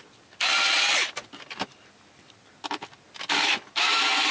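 Handheld electric screwdriver whirring in short runs as it drives screws out of a stereo's top cover panel. It runs briefly about half a second in, then gives a short blip and a longer run near the end, with small handling clicks between.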